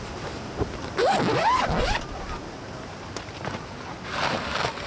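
Zipper on a fabric storage box pulled open in one long pull about a second in, followed a few seconds later by fabric rustling as the folded blankets inside are handled.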